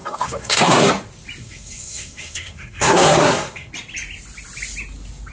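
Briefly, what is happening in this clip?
Plastic scoop shovel scraping and tossing cattle feed on a concrete floor in quick scratchy strokes, with young ducks peeping.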